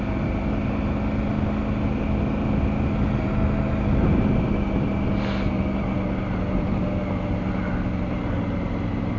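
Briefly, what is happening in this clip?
Triumph Tiger 900's three-cylinder engine running steadily at low revs.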